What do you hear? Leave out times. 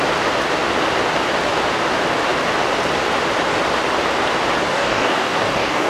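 Heavy thunderstorm rain falling in a steady downpour.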